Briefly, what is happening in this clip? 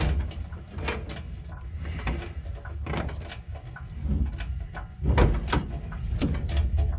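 Engine being hoisted out of a 1967 Dodge D200 pickup on a chain: irregular metallic clicks, knocks and clanks as the hoist chain and the engine shift.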